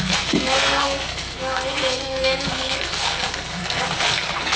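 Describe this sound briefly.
Indistinct voices in a room.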